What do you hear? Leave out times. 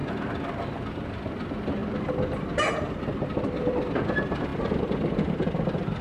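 NSW C38-class steam locomotive 3830 rolling slowly along the track, its wheels and running gear rumbling and creaking on the rails.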